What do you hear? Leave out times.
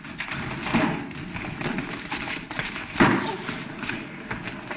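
Slapstick commotion: a run of thumps, knocks and hurried footsteps.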